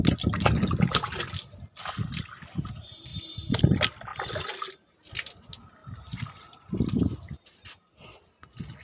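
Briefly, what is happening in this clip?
Water poured from a plastic mug onto the soil of potted plants, several separate pours with short gaps between them.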